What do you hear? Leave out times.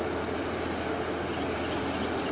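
A heavy truck working up a hill, its engine running steadily under load.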